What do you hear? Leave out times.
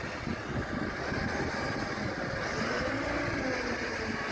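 Manitou MT1440 telehandler's diesel engine running.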